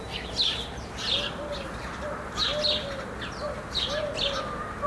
Chastre, Belgique - Sparrows
Sparrows fights in the very quiet village of Villeroux, and the village gentle ambiance a summer evening.
Chastre, Belgium, 14 August 2016